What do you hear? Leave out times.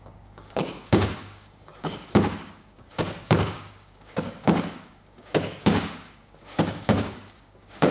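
Boxing gloves smacking into hand-held focus mitts.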